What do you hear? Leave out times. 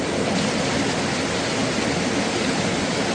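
Steady rushing of flowing stream water, an even wash of noise with no distinct splashes.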